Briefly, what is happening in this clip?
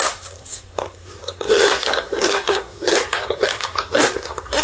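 Corn chips dipped in cheese sauce being bitten and chewed close to the microphone: runs of crisp crunches with chewing in between.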